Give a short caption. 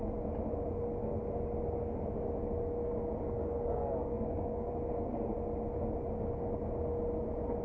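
Claas Lexion 600 TT combine harvester running steadily as it combines oilseed rape, heard inside the cab: an even drone with one held tone.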